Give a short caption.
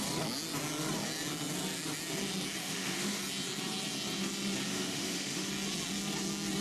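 A pack of small youth two-stroke motocross bikes racing together, many engines revving over each other.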